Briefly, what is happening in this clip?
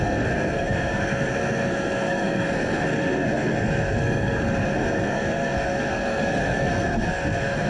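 Steady underwater rushing noise picked up through a GoPro's waterproof housing during a scuba dive.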